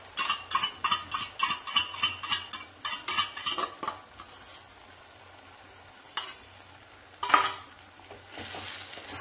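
A steel spoon clinking and scraping quickly against a steel bowl, about four or five strokes a second, as beaten egg is scraped out into a hot pan. Then the egg sizzles softly, with two sharp knocks and a wooden spatula stirring near the end.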